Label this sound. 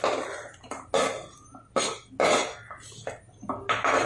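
pot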